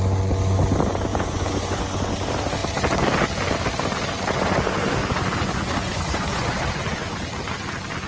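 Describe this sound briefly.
Speedboat engine running at a steady pitch.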